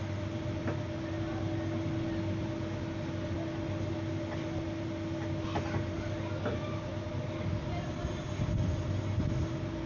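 12-volt DC worm pump running steadily off a battery: a constant motor hum with a steady whine, and a few light knocks in the second half.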